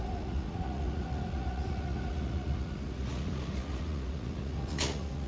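Bombardier T1 subway train running, heard from inside the car: a steady low rumble with the motor whine slowly falling in pitch, and a short hiss about five seconds in.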